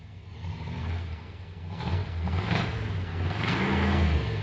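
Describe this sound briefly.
1967 Buick Wildcat's 430 cubic-inch V8 idling.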